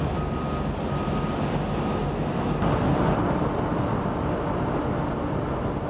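A vehicle's reversing alarm beeping about once every 0.7 seconds over steady harbour rumble, fading out after about two seconds. About three seconds in the sound changes abruptly to a steady rumble with wind on the microphone and a faint hum.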